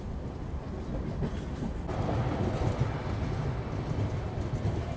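Passenger train coaches of the Kashi Vishwanath Express rolling out of a station, wheels rumbling on the track, heard from an open coach doorway. The rumble gets louder about two seconds in.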